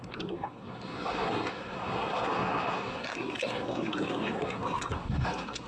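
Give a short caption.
Seawater sloshing and trickling close to the microphone as a swimmer moves in the water. It comes in faint swells, with a few sharp little splashes.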